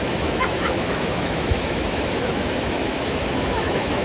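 Steady rushing of a river, an even roar of water with no breaks.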